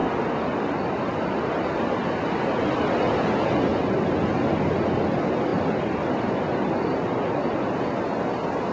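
Ocean surf breaking on the beach: a steady rushing noise that swells slightly around the middle.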